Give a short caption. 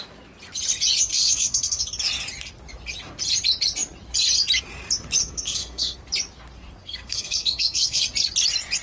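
A flock of lovebirds and other small parrots in an aviary chirping and chattering in repeated short bursts of high-pitched calls.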